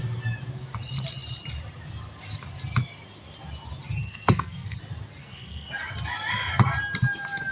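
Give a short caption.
Sharp knocks and rattles of tomatoes, onions and garlic bulbs being handled in a plastic basket, several of them loud. Bird calls sound in the background throughout.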